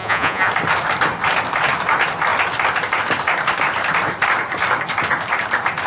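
A roomful of people applauding, many hands clapping densely at once; the applause breaks out right at the start and keeps going.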